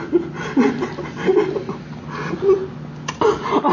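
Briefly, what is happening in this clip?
Rapid, irregular nonverbal vocal sounds: short panting and laugh-like grunts, one after another with sharp breathy bursts between them.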